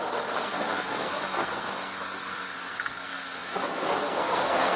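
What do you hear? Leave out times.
Wind rushing over a helmet-mounted camera on a 2007–08 Kawasaki ZX-6R at highway speed, with the bike's inline-four engine faint underneath.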